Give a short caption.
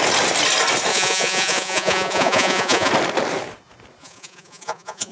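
Lump hardwood charcoal poured from a bag into metal chimney starters.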